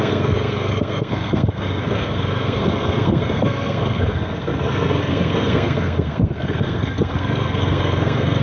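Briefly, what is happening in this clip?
Motorcycle engine running steadily while the bike is ridden over a rough, rutted dirt track, with frequent short knocks and rattles from the bumps.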